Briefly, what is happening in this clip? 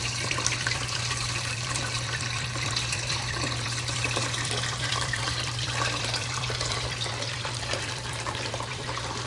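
Homemade vortex water fountain running: a steady trickling rush of water swirling and draining through the centre hole of the glass cylinder into the sump basin below.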